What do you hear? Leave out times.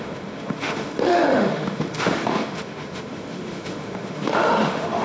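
A baseline tennis rally on a clay court.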